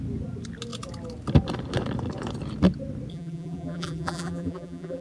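Close-up chewing and crunching, a run of small crisp clicks, with two louder knocks about one and a half and three seconds in.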